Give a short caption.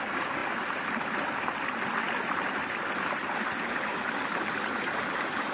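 Shallow woodland stream running over rocks, a steady rush of water.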